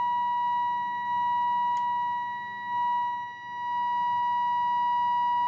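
Steady test tone from a signal generator, picked up by a 1940 Philips 206A valve radio and played through its speaker, as the oscillator trimmer is turned during RF alignment. The tone dips in loudness twice as the station is tuned in, then holds steady at full strength.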